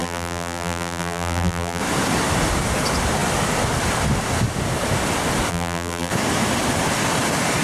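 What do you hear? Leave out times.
Steady rush of a fast river running high with snowmelt, churning white over rocks.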